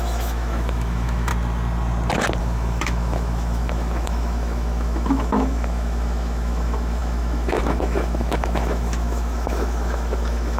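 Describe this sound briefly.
Nitro glow engine of a Traxxas T-Maxx RC truck idling steadily on the bench. A few sharp clicks and knocks from handling the truck and the phone come over it.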